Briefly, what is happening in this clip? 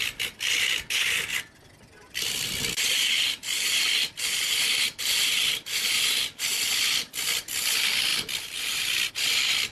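Woodturning tool scraping and cutting wood.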